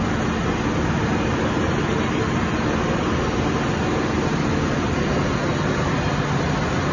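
Engine room machinery running continuously: a loud, steady mechanical din with a low hum.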